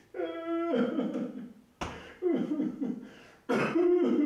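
A man crying aloud: broken sobbing cries in several bursts, with one held wail about half a second in.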